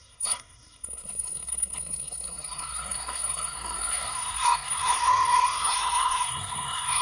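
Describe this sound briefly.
Homemade RC 6x6 truck's drive motor and gearbox whining as it drives loaded with 6 kg of sandbags.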